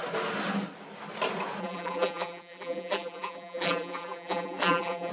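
Plastic toy trucks pushed and knocked about on a wooden floor: a rolling scrape at first, then a series of knocks and clacks, the loudest a sharp clack about four and a half seconds in.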